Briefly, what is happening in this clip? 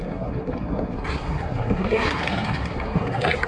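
Sea water lapping and splashing around an inner-tube fishing float, with wind buffeting the microphone.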